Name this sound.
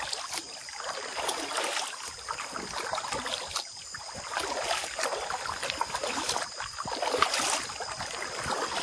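kayak paddle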